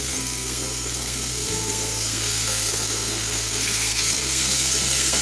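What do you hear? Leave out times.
Ground raw mango paste frying in hot oil in a nonstick kadai, making a steady sizzling hiss as it is stirred and spread with a wooden spatula.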